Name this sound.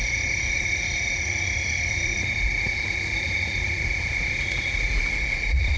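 insects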